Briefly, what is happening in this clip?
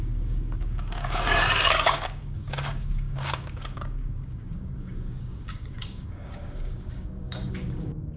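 Scattered light metallic clinks and clicks of lug nuts and hand tools as a wheel is refitted to the truck.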